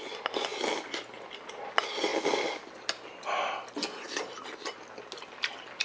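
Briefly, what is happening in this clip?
A person slurping hot broth from a bowl in several short, noisy sips, with small mouth clicks and chewing between them.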